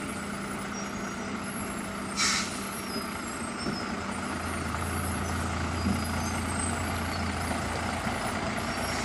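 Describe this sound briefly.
Heavily loaded 14-tyre lorry's diesel engine pulling slowly round a hairpin bend, growing steadily louder as the truck approaches.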